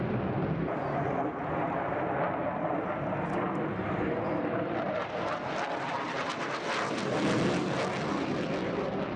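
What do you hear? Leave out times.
A Panavia Tornado's two RB199 turbofan engines in afterburner, a loud continuous jet roar with crackle as the jet flies its display.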